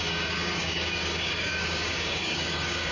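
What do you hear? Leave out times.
Steady mechanical hum of factory machinery, with a constant low drone and faint steady high tones above it.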